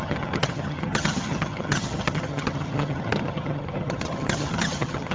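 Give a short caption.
Fireworks display: many shells bursting in quick succession, sharp bangs and crackles over a continuous low rumble.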